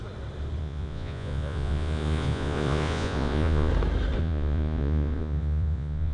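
A car drives past over cobblestones. The tyre and engine noise swells to a peak about three seconds in and then fades.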